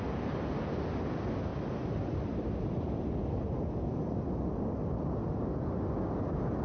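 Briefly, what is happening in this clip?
Ocean surf breaking and washing up a sandy beach, a steady low rush with wind buffeting the microphone.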